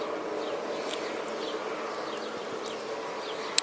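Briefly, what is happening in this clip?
Many short, high, falling bird chirps over a steady hum, with a few sharp clicks.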